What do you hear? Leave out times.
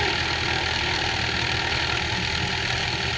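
Cessna 182H's six-cylinder Continental O-470 engine and propeller running steadily, picked up by a camera mounted outside the aircraft.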